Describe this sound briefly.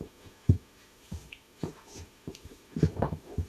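Nineteen-day-old Tibetan mastiff puppies crawling over each other on bedding.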